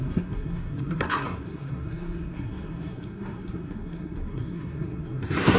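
A kitchen appliance motor hums steadily. Over it come two brief handling sounds as food is tipped into a salad bowl: a short scrape about a second in, and a louder one near the end.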